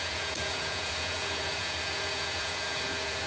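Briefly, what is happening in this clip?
Steady whirring machine hum with several fixed tones in it, under single sharp clicks of a hex key working the screws of a spindle motor's plastic terminal-box cover.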